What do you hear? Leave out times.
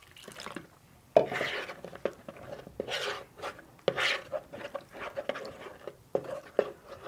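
A spoon stirring potato starch and a little water in a plastic bowl, mixing them into a thin slurry.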